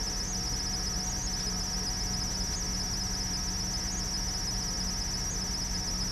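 A steady high-pitched chorus of chirping insects, with a low steady hum underneath.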